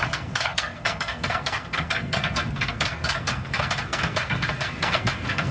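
Metal spatula blades rapidly striking and scraping a flat iron griddle as katakat offal is chopped and stirred, a fast clanking rhythm of several strikes a second, over a steady low rumble.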